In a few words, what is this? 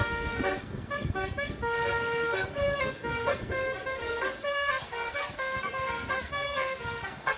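bus horn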